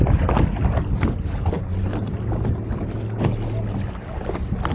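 Water splashing and rushing along a moving kayak's hull, short splashes over a steady low rumble of water and wind.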